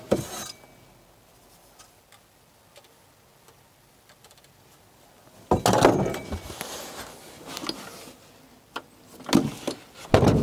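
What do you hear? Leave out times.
Tools and car parts being handled: a cluster of clattering knocks.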